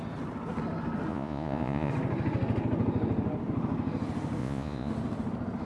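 Diesel engine of an excavator running close by with a fast, even low pulse. It grows louder for a second or so around the middle, then settles back.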